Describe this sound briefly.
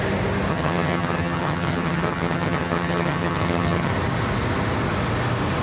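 Grain dryer plant machinery running: a loud, steady mechanical noise with an even low hum underneath, unchanging throughout.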